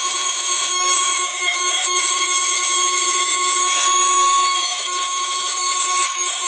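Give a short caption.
Handheld rotary tool with a small bit running at steady high speed, a continuous high whine, as it drills and shaves out window openings in a plastic model-kit hull.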